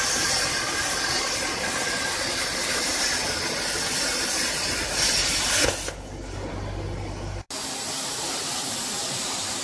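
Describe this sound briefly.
CNC plasma cutting torch running: a loud, steady hiss of the arc and air jet over a low hum.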